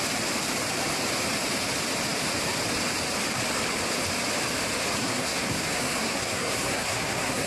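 Small waterfall cascading over rocks into a pool, a steady rush of water.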